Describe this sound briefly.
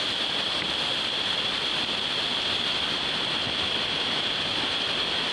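Steady, loud rush of white-water river rapids below a wooden footbridge, with a few faint knocks from the planks underfoot.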